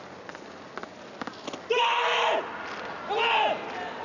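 A hammer thrower's loud yell as he releases the hammer, about two seconds in, followed by a shorter second shout, over a faint stadium background.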